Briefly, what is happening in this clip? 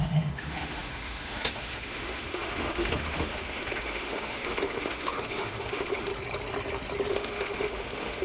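Wash water from a Rovsun portable washing machine's drain hose pouring and splashing into a plastic bucket as the machine drains. A faint steady hum runs under the splashing.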